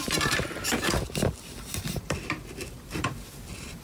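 Handling noise as a camera is moved and repositioned over a workbench: a string of irregular small clicks, knocks and rubbing, loudest about a second in.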